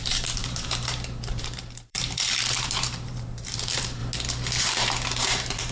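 Foil wrapper of a Panini trading-card pack crinkling and tearing as it is ripped open by hand, over a steady low hum. The sound breaks off for an instant about two seconds in.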